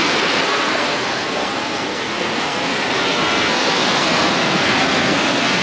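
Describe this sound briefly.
Ocean surf breaking and washing up over wet sand at the water's edge.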